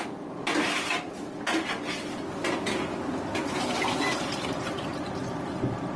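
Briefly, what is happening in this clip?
Live loaches splashing and wriggling in shallow water.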